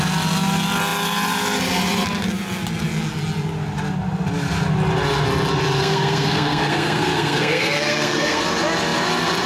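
A pack of pure stock race cars running together at speed, several engines revving at once as the field races off under the green flag.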